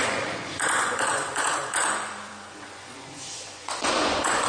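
Table tennis ball making a few light clicks about a second in, then quiet. Near the end a serve opens a rally, with quick sharp clicks of the ball off bat and table.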